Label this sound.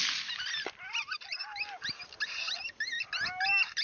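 coyote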